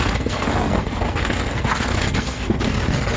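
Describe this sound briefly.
Scrubbing pad rubbed by hand over a foam-covered vinyl seat cover: a steady wet rubbing noise.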